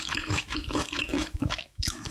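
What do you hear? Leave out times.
Close-miked crunching and chewing of a breaded, deep-fried cheese pork cutlet: the crisp fried crust cracks in quick, dense bites, broken by a few short pauses.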